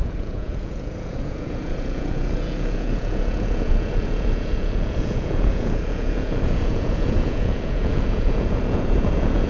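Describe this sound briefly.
Heavy wind buffeting on the microphone of a rider on a Yamaha XMAX 250 scooter, from the air off its windscreen striking the helmet.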